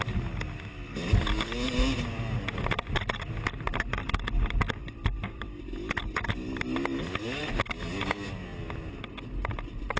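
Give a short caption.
Dirt bike engine heard from the bike itself, revving up and down over and over as the rider works the throttle and gears around a motocross track, with frequent sharp knocks and rattles from the bike over rough ground.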